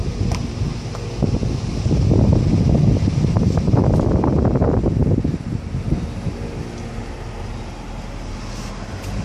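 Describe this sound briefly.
A car.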